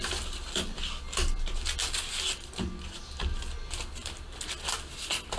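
Foil-wrapped 2016 Donruss Optic baseball card packs crinkling and rustling as they are handled and pulled from their cardboard box, with an irregular run of short crackles and clicks.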